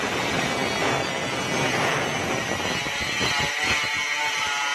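Corded angle grinder with a cutting disc cutting through a corrugated steel deck sheet: a steady, high grinding whine. About three and a half seconds in the deep part of the noise thins out, leaving the higher whine.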